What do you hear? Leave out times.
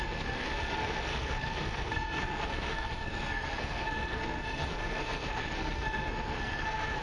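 Steady running noise of a paddle steamer under way: a low rumble of engine and paddles with a constant high whine, over water rushing along the hull.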